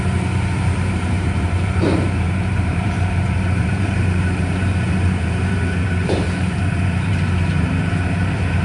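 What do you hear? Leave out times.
An engine idling steadily, a continuous low hum.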